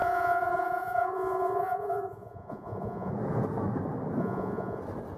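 Train horn sounding a chord of several notes for about two and a half seconds, its lower notes shifting partway through. A loud rushing rumble follows as the horn stops.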